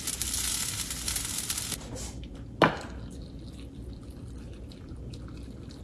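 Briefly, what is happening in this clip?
Pickle brine of water, sugar and vinegar boiling hard in a saucepan.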